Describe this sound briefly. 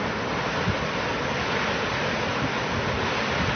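Shakeh waterfall.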